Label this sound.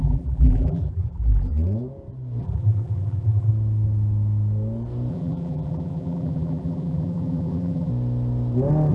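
car engine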